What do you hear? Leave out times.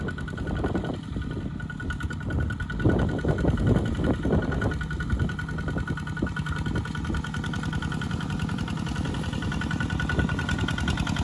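Single-cylinder diesel engine of a two-wheel walking tractor running under load as it hauls a trailer through mud, with a rapid, steady chugging beat.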